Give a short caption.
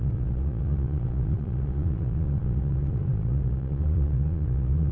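Fiat Panda cruising in fifth gear, heard from inside the cabin: a steady low engine drone over even tyre and road noise.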